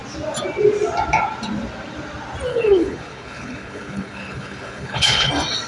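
Short, indistinct human vocal sounds, among them one falling, whine-like voice sound about three seconds in, and a brief noisy burst near the end.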